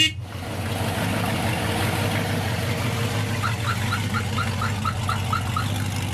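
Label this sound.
engine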